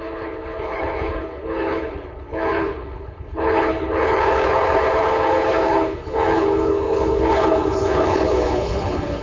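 An approaching Amtrak passenger train's multi-chime locomotive air horn sounds three shorter blasts and then two long ones. Near the end the horn stops and the train passes close by, its wheels rumbling on the rails.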